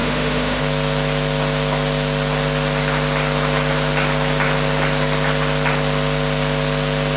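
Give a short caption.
Steady electrical mains hum with a faint hiss, even and unchanging throughout.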